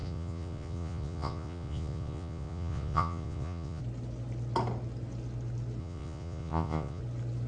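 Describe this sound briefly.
A utensil stirring sesame seeds in a small frying pan, with scattered sharp taps and scrapes of the utensil against the pan over a steady low hum.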